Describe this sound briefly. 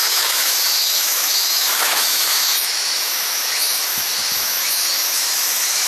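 A river flowing steadily.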